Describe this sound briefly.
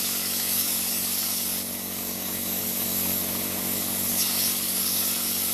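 The motor of a spray rig running steadily with a constant low hum, under the hiss of Chamberguard smoke-chamber coating being sprayed from the gun onto concrete block.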